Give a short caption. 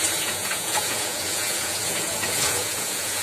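Potato chunks frying in oil and masala in a metal kadhai over a high flame, sizzling steadily, with the scraping and tapping of a wooden spatula stirring them against the pan.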